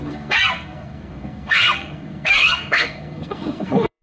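Chihuahua puppy yipping: four short, high-pitched barks, each rising and falling in pitch, with the last two close together.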